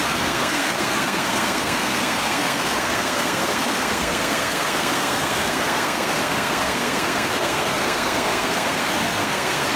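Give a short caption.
Swift river rushing and churning over a stony bed: a steady, even rush of white water.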